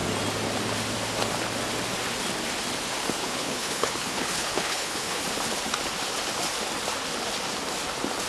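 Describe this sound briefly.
Steady hiss with faint scattered clicks: the outdoor sound of a procession walking through snow.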